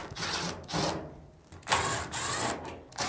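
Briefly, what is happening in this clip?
Power screwdriver running in about six short bursts with a high whine, backing screws out of a Samsung dryer's front drum assembly.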